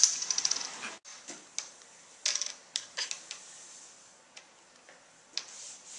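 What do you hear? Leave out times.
A metal fork and a plastic bottle cap clicking and tapping against a wooden tabletop as they are handled.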